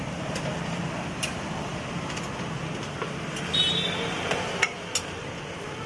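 A metal spatula clicking and scraping on a flat dosa griddle: scattered sharp clicks, one with a brief metallic ring about four seconds in, over a steady low background rumble.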